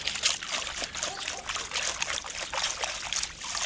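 Water and wet sand splashing and trickling through a perforated metal sand scoop as it is worked in shallow lake water and lifted out with mud inside, a dense patter of small splashes and clicks.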